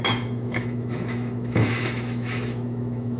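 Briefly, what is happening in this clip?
Hard chunks of smoked clay knocking and clinking against a ceramic plate as they are handled.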